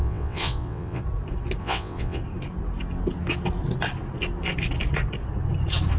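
Close-miked eating sounds: chewing a fried risol filled with rice vermicelli, with scattered sharp mouth clicks and smacks and light clicks of a fork in a soup bowl.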